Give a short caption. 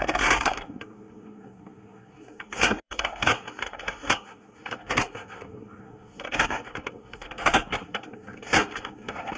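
Sewer inspection camera's push cable being fed down a drain pipe, with irregular clicking and rattling.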